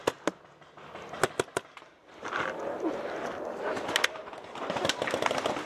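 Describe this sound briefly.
Paintball markers firing: sharp pops in several short strings of two to four shots, over the rustle of the player moving.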